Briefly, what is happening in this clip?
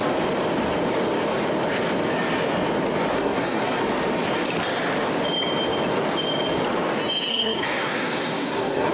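Steady, dense industrial din of a large hydraulic forging press working red-hot steel.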